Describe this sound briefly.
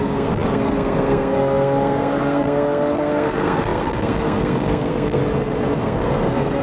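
Ferrari Testarossa's flat-twelve engine with a Fuchs aftermarket exhaust, heard from inside the cabin while driving.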